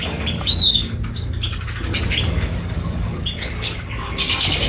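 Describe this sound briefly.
European goldfinches (Major goldfinch colour mutations) twittering and calling in an aviary: many short chirps throughout.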